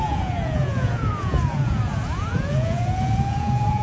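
A motorcade siren wailing: its pitch falls, turns about two and a half seconds in, rises again and then holds a steady high note, over a continuous low rumble.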